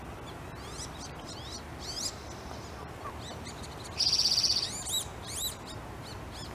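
Wood ducks calling: short, thin, high whistles that rise and fall, repeated every second or so. About four seconds in there is a rapid high trill, the loudest sound here.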